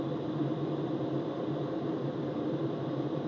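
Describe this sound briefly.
Jet airliner cabin noise in flight: the steady rush of engines and airflow heard from inside the cabin, a constant low drone with a faint high whine.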